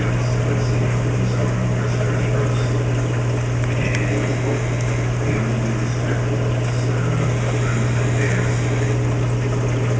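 Steady low hum with a wash of running water from a reef aquarium's pumps and circulation equipment.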